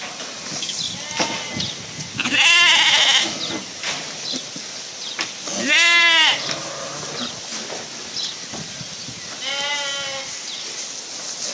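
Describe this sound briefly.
Three short bleat-like calls from a farm animal.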